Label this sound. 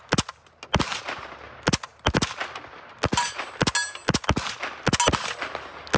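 submachine gun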